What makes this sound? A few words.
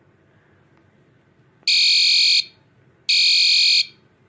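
fire alarm horn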